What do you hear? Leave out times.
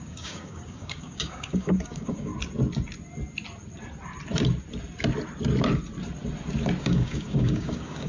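A series of sharp knocks and clicks close to the microphone as a glass of cola and a plastic bag of ice are handled, ending with ice cubes rattling as they are dropped into the glass.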